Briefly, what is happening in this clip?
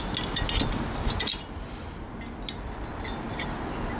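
Metal clicks and clinks from a safety belt's large steel lanyard snap hook being handled, its spring gate and locking lever snapping as they are worked. There are several sharp clicks.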